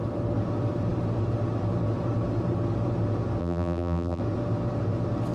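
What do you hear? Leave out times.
Steady machine hum, an even drone with several fixed tones, with a few faint ticks of metal tweezers picking and setting down tiny surface-mount parts.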